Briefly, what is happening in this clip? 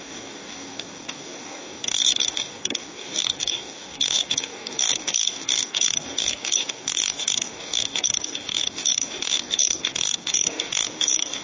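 Pre-1920 Zenith alarm watch's alarm going off.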